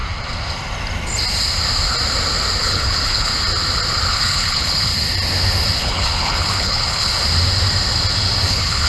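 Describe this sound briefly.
Wind rushing hard over the camera microphone during a speed-wing flight at full speed with the trims fully released. A steady high whistle runs through the rush and drops out briefly a few times.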